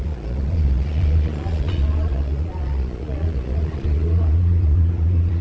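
Low, steady rumble of a running vehicle engine, louder over the last second and a half, with faint voices underneath.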